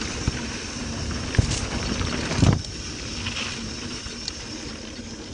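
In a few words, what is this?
bicycle brakes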